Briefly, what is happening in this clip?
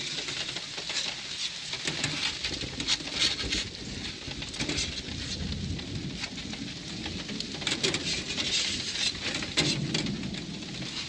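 Rain pattering on the vehicle.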